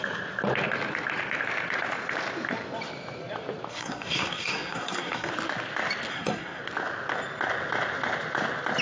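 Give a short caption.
Table tennis rallies: the plastic ball clicking sharply off rackets and the table in quick exchanges, several points in a row, with voices between the points.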